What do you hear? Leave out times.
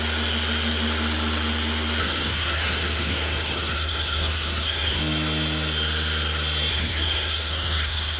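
Corded electric polisher with a foam pad running steadily while buffing a plastic car headlight lens, its motor humming evenly.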